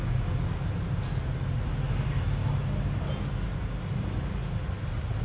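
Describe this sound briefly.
Steady low rumble of background road traffic under a faint hiss.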